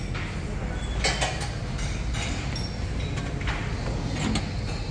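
Dining-room ambience at a buffet: a steady low rumble with scattered clinks and knocks of crockery and cutlery.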